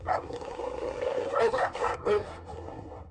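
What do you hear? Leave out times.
Central Asian Shepherd (Alabai) guard dog barking through a kennel fence in a string of about eight separate barks.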